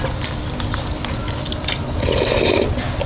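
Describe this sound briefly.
Close-up eating sounds: chewing on shrimp, with scattered sharp clicks and clinks of a metal spoon against a china bowl and plate.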